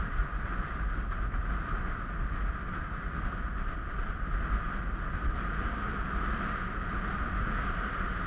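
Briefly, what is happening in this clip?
Steady wind buffeting the microphone: a low rumble under a constant hiss.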